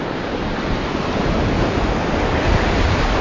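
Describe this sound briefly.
Whitewater rapid rushing and churning around a paddle raft, growing steadily louder as the raft moves into the rapid, with wind buffeting the microphone in low rumbles.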